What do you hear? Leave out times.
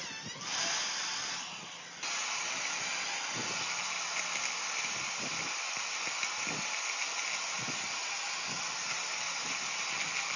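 Power tools working wood, heard in a few short cut-together clips.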